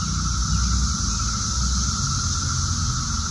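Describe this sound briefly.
Massed chorus of Brood X 17-year periodic cicadas singing: a steady, unbroken drone with no single caller standing out.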